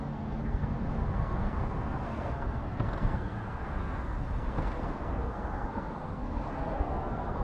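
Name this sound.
traffic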